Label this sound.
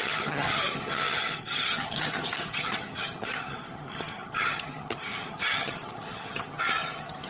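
breathing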